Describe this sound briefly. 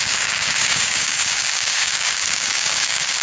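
Bacon, sausages, black pudding, tomatoes and an egg sizzling in a cast iron skillet.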